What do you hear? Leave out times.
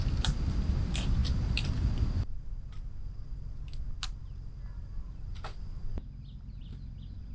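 Dry twigs and branches snapping by hand in a run of sharp cracks and crackles.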